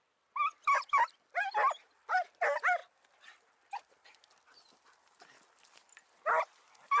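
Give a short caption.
A pack of hare hounds barking and baying in scattered short bursts, several dogs giving tongue, a sign that they are working a hare's scent line through the scrub.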